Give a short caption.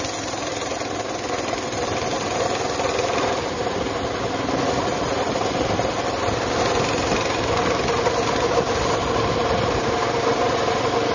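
Small cultivator engine fitted to a 1963 IZh motorcycle, running steadily as the bike rides along.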